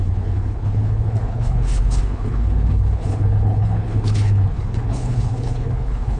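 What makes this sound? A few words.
car engine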